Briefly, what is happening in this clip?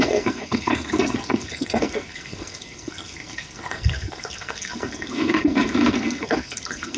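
Water splashing and gurgling as an aquarium is drained through a siphon hose into a container, with scattered knocks and clicks.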